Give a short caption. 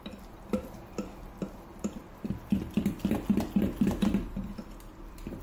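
Wire whisk beating thick cake batter by hand in a glass bowl: rapid strokes.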